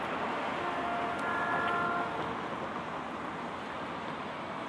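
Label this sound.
freight train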